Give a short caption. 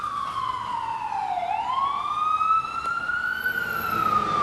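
Emergency vehicle siren wailing.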